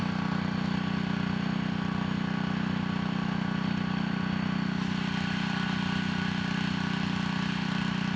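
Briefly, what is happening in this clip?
Small gas engine of a Split-Fire 2265 log splitter running steadily while it splits hickory. Its hum shifts abruptly in tone and level several times.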